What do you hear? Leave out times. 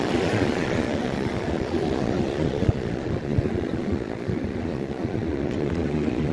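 Sea surf breaking and washing up a sandy beach, a steady rushing noise, with wind buffeting the microphone.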